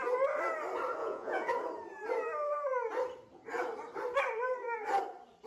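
Dogo Argentinos howling and whining in wavering, pitched cries that come one after another, with brief pauses between runs.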